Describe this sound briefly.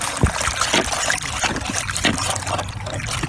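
Muddy water thick with mineral sediment gushing and splattering from the open drain hole at the bottom of a hot water heater tank onto wet gravel. The drain valve was taken off because it was plugged with built-up minerals. A steady wash of water with many small splatters throughout.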